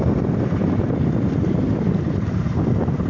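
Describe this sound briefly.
Wind buffeting the microphone on a moving ride, over the low rumble of a motor scooter engine running alongside.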